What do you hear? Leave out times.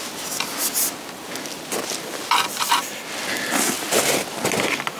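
Camera gear being handled as a Nikon Z7 camera is taken out and fitted to a tripod: faint scattered clicks, scrapes and rustles, with a few sharper clicks standing out.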